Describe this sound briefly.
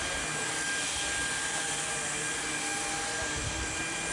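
Samsung Jet VS70 cordless stick vacuum running with its turbo action brush on thick carpet, picking up hair and litter.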